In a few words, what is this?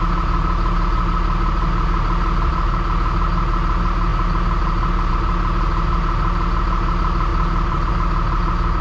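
bus engine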